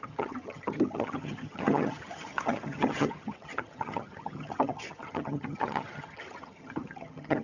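Small waves slapping and lapping against the hull of a small boat in irregular splashes, several a second.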